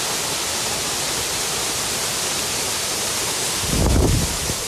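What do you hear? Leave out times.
Rain-fed waterfall pouring down a rock cliff.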